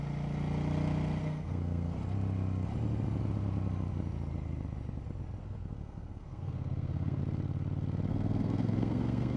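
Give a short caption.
KTM 890 Duke L's parallel-twin engine running at a steady note.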